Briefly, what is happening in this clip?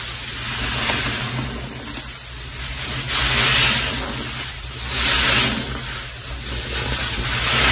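Pine-cleaner suds sizzling as a soaked sponge is squeezed and worked in a bucket of sudsy water.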